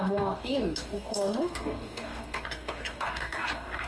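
A metal spoon stirring a drink in a drinking glass, clinking lightly and repeatedly against the glass.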